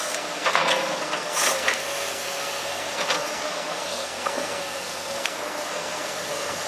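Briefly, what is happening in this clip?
Komatsu PC200LC-8 hydraulic excavator running, its diesel engine and hydraulic pump working steadily as the boom, arm and bucket move. Loud bursts of hissing come and go a few times over the steady machine noise.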